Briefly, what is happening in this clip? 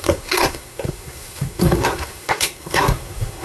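A flat knife working along a plastic glazing bead in a double-glazed window frame, tapped in and levered to prise the bead out, giving irregular sharp clicks and knocks.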